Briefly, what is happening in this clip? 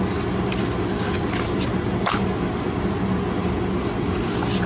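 Paper pages of a printed photo zine turned by hand: scattered soft rustles and short page flicks.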